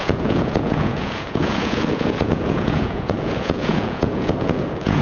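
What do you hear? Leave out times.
Fireworks and firecrackers going off without pause: a dense, continuous barrage of bangs and crackling.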